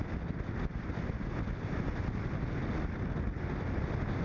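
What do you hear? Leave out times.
Steady rush of wind and road noise from a moving 1941 Chevrolet, heard from a camera mounted on its side, with wind buffeting the microphone.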